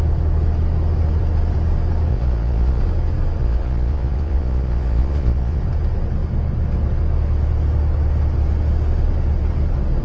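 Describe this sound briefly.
1972 Volkswagen Beetle's air-cooled flat-four engine running steadily while driving, heard from inside the cabin.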